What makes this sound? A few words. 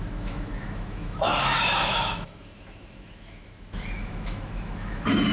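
breathing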